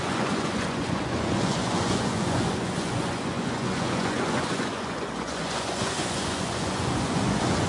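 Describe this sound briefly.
Ocean surf breaking on a rocky shore.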